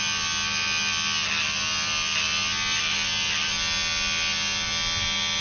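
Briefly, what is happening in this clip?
Electric hair clipper running with a steady buzz as it cuts a fringe of hair held out on a comb.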